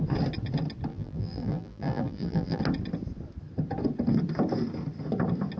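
Close handling noise: irregular rustling, scraping and small knocks as hands work a cord against the phone and the wire mesh around it.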